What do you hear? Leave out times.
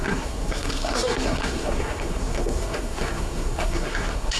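Close-miked chewing of a mouthful of string bean adobo, liver, fried tilapia and rice eaten by hand, with dense, irregular wet clicks and smacks of the mouth.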